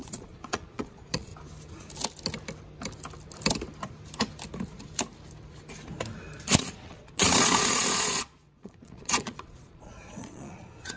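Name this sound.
cordless ratchet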